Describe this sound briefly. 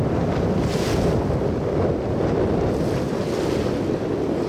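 Wind buffeting the microphone over the steady rush of waves on open sea, heard from a boat.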